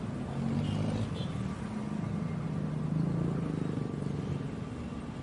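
City road traffic: several vehicle engines running close by over a steady rush of road noise, with engine hum swelling and easing in the middle.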